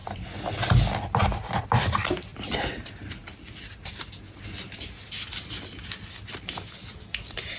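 Handling noises as a TAG Heuer chronograph is lifted out of its presentation box and its rubber strap and buckle are worked: a cluster of soft knocks and clicks between about a half and two and a half seconds in, then quieter scattered ticks and rubbing.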